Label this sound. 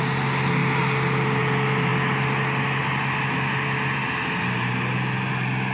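tractor engine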